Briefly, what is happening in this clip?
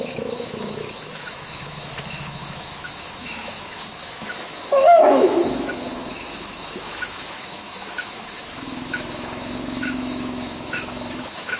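Forest elephants calling.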